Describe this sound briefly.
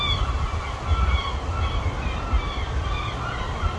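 Birds chirping in many short, quick calls, over a steady low rumble.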